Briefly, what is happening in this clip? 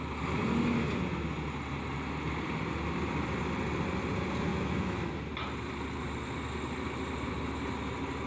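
Roll-off truck's diesel engine revving to drive the hydraulic hoist as it lowers a roll-off dumpster to the ground.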